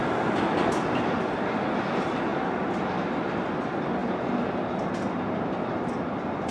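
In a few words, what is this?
subway train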